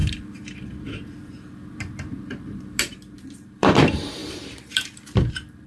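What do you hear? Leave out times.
Flush side cutters snipping the excess resistor leads off a freshly soldered circuit board: several separate sharp clicks.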